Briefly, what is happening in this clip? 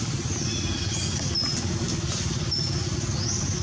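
Birds chirping over a steady low background rumble.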